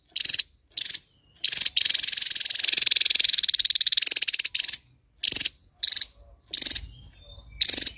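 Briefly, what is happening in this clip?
Javan tesia calling to rivals.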